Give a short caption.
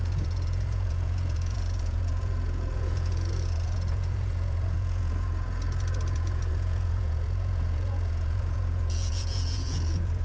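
Boat engine droning steadily at trolling speed.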